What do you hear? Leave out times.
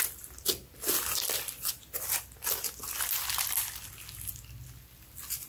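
Thick pink slime mixed with small foam beads being squeezed and stretched by hand, giving a dense run of crackling, popping clicks.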